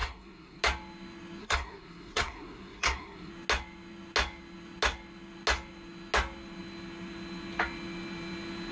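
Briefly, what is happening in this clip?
Hand hammer striking a red-hot steel knife blank on an anvil.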